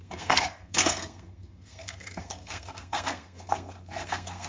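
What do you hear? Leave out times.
Paratha rolls handled and torn apart on a stainless steel plate: a run of irregular clicks, taps and scrapes against the metal.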